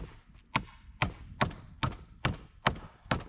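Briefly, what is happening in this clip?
Claw hammer driving 3-inch common nails into rough-sawn wooden planks.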